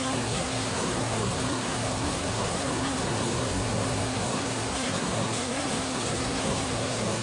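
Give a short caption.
Farm machinery running steadily: a telehandler's diesel engine together with the spiral rollers of an apple grading and washing line as apples are fed through, a constant mechanical hum and rumble.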